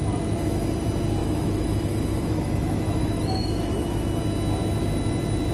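Steady, even machine drone: a constant low hum with several thin, high, steady tones running over it.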